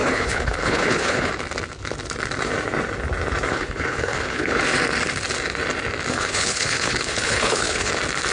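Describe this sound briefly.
Molten bronze in a crucible furnace crackling and spitting as zinc reacts violently with the liquid copper: a dense, continuous crackle of small pops.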